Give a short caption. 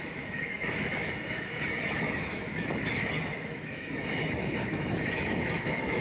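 A long freight train of bulk tank wagons rolling past close by: a continuous heavy rumble of steel wheels on rail with a steady high ringing over it and a clickety-clack over the rail joints.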